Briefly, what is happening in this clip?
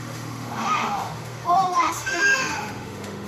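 Children's voices and crinkling of paper bags.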